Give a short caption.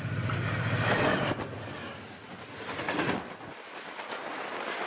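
Diesel-hauled passenger train passing close by at high speed.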